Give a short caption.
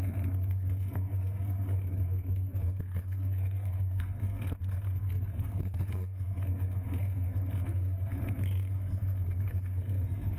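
Loud, steady low rumble of wind and road vibration on a bicycle seat-post-mounted GoPro Hero 2 action camera while riding through city traffic, with a few brief clicks from bumps.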